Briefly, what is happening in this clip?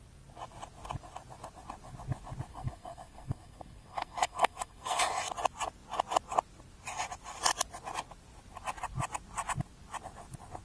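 Thin metal tool scraping and digging pressed eyeshadow out of a palette pan, crumbling the powder: runs of quick scratchy strokes in several bursts.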